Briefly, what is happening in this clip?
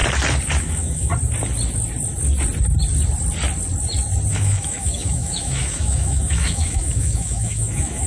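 Footsteps crunching on dry leaves and bare soil.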